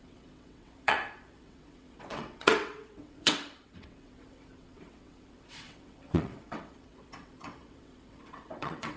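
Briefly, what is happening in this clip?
Dishes and plastic food containers clattering and knocking as they are lifted out of a wire dish rack and put away, with cabinet doors opening and closing. The strikes are irregular.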